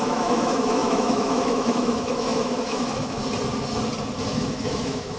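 A three-cylinder geared Shay steam locomotive working slowly past with a flatcar. Its wheels grind and squeal on the rails in a steady whine that fades about halfway through, and quick exhaust chuffs come through from about two seconds in as the smoking engine end comes by.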